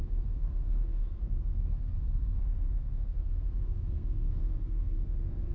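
Inside a moving car: steady low rumble of road and engine noise, with a faint engine tone that slowly rises in pitch.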